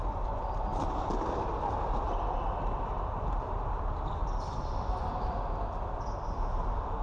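Floorball being played in a sports hall: scattered knocks of sticks and the plastic ball, and short high squeaks of shoes on the court floor, over a steady hall din.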